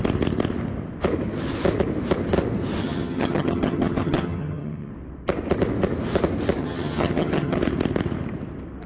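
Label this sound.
fireworks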